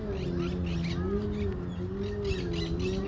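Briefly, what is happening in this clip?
A motor running.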